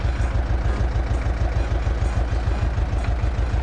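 Tractor engine idling with a steady low, evenly pulsing throb.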